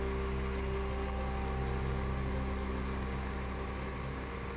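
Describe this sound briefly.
Turbine Thrush crop-spraying plane's Walter turboprop and propeller humming in flight, heard together with the rush of airflow over the wing-mounted microphone.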